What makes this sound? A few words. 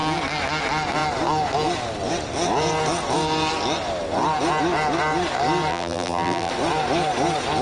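RC car engine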